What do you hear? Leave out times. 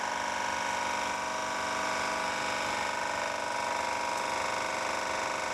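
A motor or engine running loudly and steadily, a constant mechanical drone with several held tones that does not change in speed.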